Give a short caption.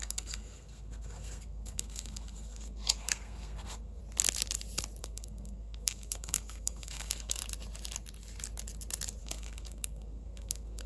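Paper and thin plastic rustling and crinkling as hands handle a junk journal: cards slid out of paper pockets and a small clear plastic bag of embellishments picked up, with irregular soft rustles and a few sharper crackles.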